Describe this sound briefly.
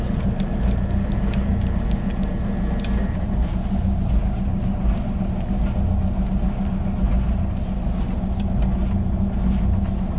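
A motor running steadily, a constant low hum over a rumble, with a few faint ticks.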